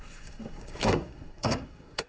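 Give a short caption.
Honda side-by-side UTV: several sharp knocks and clatters as riders climb aboard.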